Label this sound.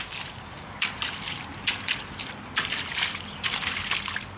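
hoe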